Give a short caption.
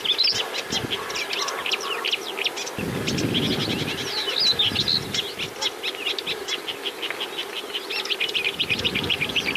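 Whinchat singing.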